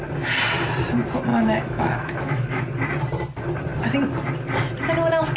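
A woman's long breathy exhale just under half a second in, then low murmured voice sounds, over a steady low hum.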